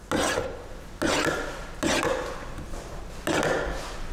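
Metal spoon stirring garlic into a tomato sauce in a ceramic dish, with short scrapes and clinks against the dish about once a second.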